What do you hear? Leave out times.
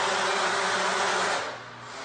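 MJX Bugs 3 quadcopter's brushless motors and propellers whirring steadily under power.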